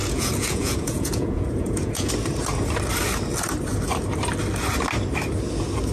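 Hands working on an RC buggy's chassis, tucking in the battery strap and wires. Several faint, short clicks and handling noises are scattered over a low steady hum.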